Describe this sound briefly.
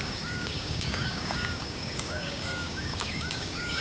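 Rainforest birdsong.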